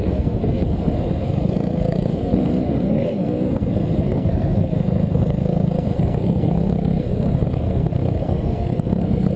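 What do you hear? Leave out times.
Dirt bike engine being ridden on a trail, close to a helmet-mounted microphone.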